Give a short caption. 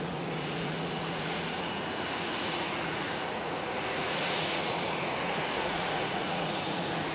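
Airbus A321's CFM56 jet engines at taxi power.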